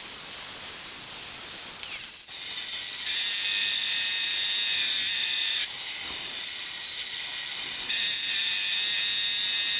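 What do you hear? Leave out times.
Belt grinder running with a steel axe head held against the abrasive belt, a steady high whine and hiss.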